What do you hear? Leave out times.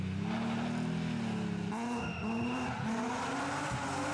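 BMW M3 E36 rally car's straight-six engine revving hard under full throttle, its pitch climbing and dropping again and again with gear changes and lifts, with tyres squealing through the corners.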